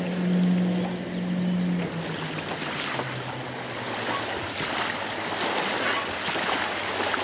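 Aluminium boat's engine running steadily, then throttling back about one and a half seconds in, its hum dropping in pitch, over a loud rush of water. The sound cuts off suddenly near the end.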